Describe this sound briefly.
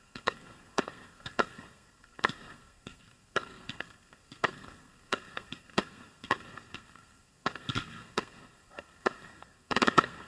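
Aerial fireworks bursting overhead.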